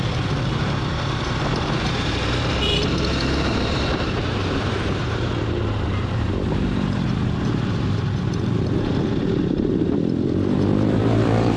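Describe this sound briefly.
Honda CB150F motorcycle's single-cylinder engine running on the move.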